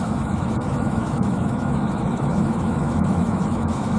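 Light helicopter hovering overhead, its rotor and engine running steadily with a low, even throb.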